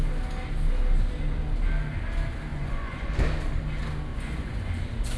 Neihu District - In the restaurant
in the Yoshinoya, Sony PCM D50 + Soundman OKM II
Neihu District, Taipei City, Taiwan, 10 September, 15:49